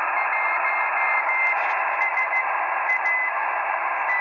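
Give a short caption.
Radio receiver hiss from an ICOM IC-7000 tuned to the HO-68 satellite's beacon, which comes through as a faint keyed Morse tone. The tone slowly falls in pitch with Doppler shift.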